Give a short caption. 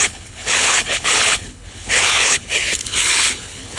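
Vacuum cleaner running while its plastic nozzle is scrubbed back and forth over car carpet, a scraping hiss that swells with each quick, uneven stroke over a steady low motor hum.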